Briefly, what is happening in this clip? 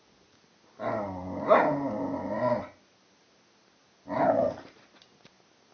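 A Hungarian vizsla and a German shorthaired pointer growling at each other in play fighting, in five separate bouts.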